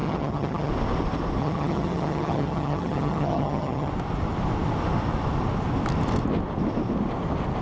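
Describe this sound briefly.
Steady, loud rush of wind buffeting a GoPro's microphone, mixed with tyre noise on asphalt, as a road bike descends at speed.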